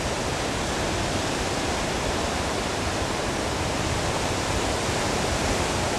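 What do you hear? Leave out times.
Steady rushing noise of ocean surf and wind.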